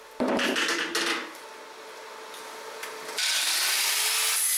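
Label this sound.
bandsaw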